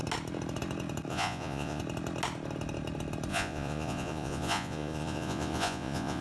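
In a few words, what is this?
chainsaw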